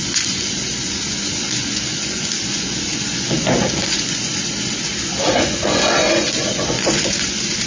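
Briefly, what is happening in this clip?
Diced potatoes sizzling steadily in oil in a frying pan, with a few sharp knocks and clinks of kitchenware over it.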